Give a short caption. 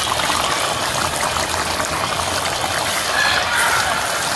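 Fish and potato curry simmering in a steel kadai, a steady bubbling hiss.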